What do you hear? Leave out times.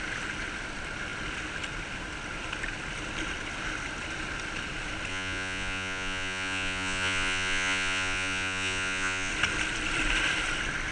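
Fast, high river water rushing and splashing around a whitewater kayak running a wave train, with a few brief louder splashes.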